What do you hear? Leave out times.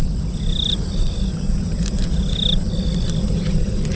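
Rural outdoor ambience: insects buzzing steadily.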